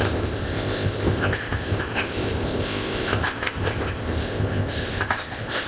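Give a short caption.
Passenger train rolling along the track, heard from on board.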